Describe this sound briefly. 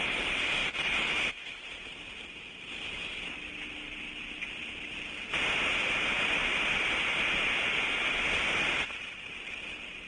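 Thermodynamic disc steam trap cycling, heard through an ultrasonic detector.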